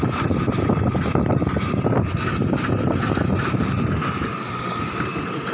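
Tracked Hitachi excavator running, with a rough low rumble and a steady high whine.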